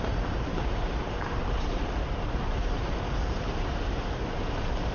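Ship's engine-room machinery running: a steady, deep rumble with a constant hiss over it.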